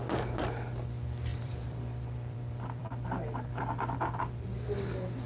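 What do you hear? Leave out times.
Acrylic paint marker tip dabbing and scratching on paper in many small, light strokes, over a steady low hum.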